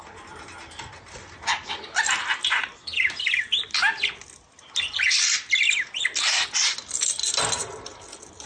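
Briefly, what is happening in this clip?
Budgerigar chirping and chattering in quick runs of short, gliding notes.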